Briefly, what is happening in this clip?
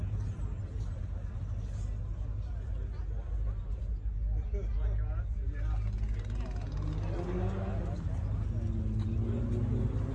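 Car engine idling with a steady low rumble, with people talking around it.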